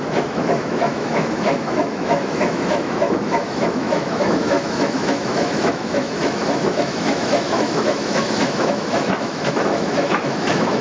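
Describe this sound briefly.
GWR pannier tank steam locomotive No. 1369 running with a train of goods wagons: a steady, loud train noise.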